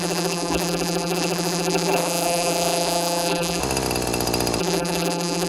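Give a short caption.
Maruyama BT230L string trimmer's small two-stroke engine running, idling between throttle blips.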